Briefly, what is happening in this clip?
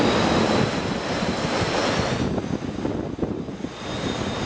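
Strong hurricane wind blowing and buffeting the microphone in a steady rush.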